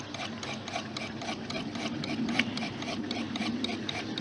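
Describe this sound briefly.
Home-built Newman-type motor spinning, with a steady rapid ticking and rubbing.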